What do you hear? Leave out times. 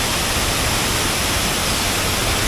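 Waterfall.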